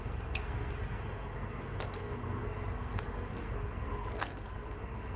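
A few small clicks and taps of a precision screwdriver and tiny screws being taken out of a laptop's metal motherboard cover, the loudest click near the end.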